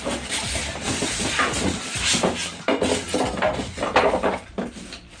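Styrofoam packing pieces being lifted and pulled out of a cardboard box, foam rubbing and knocking against foam and cardboard in a run of irregular scrapes and thumps.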